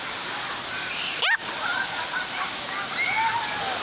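Steady rush of water from a water park with faint distant voices of people, and one brief, sharp, high-pitched cry about one and a half seconds in.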